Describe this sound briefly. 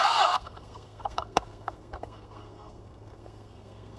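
Footsteps and rustling through woodland undergrowth as a player runs.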